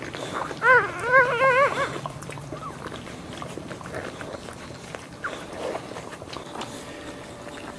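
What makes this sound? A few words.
puppy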